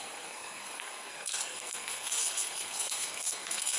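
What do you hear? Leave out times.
A sheet of origami paper being handled and creased by fingers, making faint, crisp crinkling and rustling.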